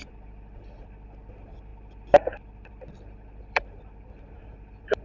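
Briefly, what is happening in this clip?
Narrowboat's engine running steadily under way, a low even hum, with a handful of short sharp clicks and knocks scattered through it.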